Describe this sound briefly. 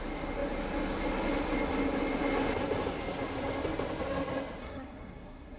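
Class 59 diesel-electric locomotive running light.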